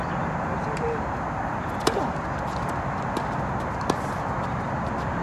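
Tennis ball struck with a racket during a rally: two sharp pops about two seconds apart, with a few fainter ticks, over steady background noise.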